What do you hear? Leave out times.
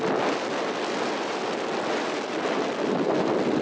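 Wind rushing over the microphone of a quad bike riding at about 60 km/h, a steady hiss of air and road noise.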